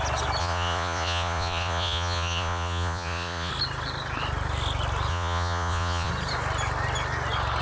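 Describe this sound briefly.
Many birds chirping in short, scattered calls, over a steady low rumble.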